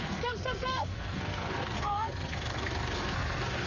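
London black cab's engine idling steadily, with brief snatches of voices about half a second in and again about two seconds in.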